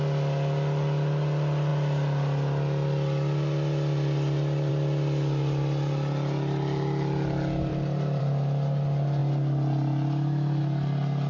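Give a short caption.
Semi-truck's diesel engine held at full revs at an almost unchanging pitch during a burnout, with the hiss of its rear tyres spinning on pavement.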